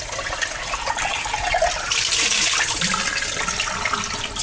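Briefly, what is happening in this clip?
Water running from a kitchen tap into a ceramic sink, splashing as a gutted chicken and its feet are rinsed under the stream.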